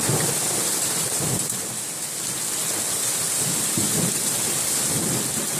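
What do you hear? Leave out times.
Heavy rain pouring down on a street in a summer thunderstorm: a steady loud hiss, with low rumbles swelling a few times.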